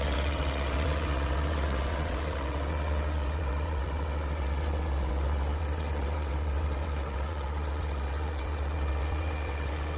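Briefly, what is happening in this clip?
Belarus 925 tractor's diesel engine running steadily under load while its rear-mounted rotary tiller churns dry soil.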